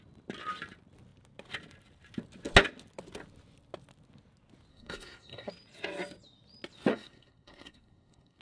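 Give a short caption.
Long-handled metal fire tongs clinking and knocking against burning logs and the iron fire bowl as a wood fire is split in two, with charcoal and embers rattling.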